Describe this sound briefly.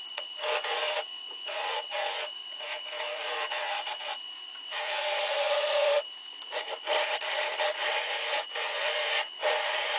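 Turning gouge cutting a spinning spalted sugar maple bowl blank on a lathe, rough turning the outside: a run of dry, hissing cuts broken by short pauses.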